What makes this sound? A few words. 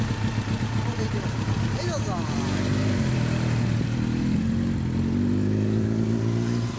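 motorcycle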